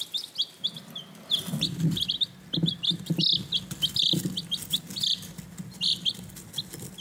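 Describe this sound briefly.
Newly hatched Rhode Island Red chicks peeping: a steady run of short, high cheeps, faint throughout.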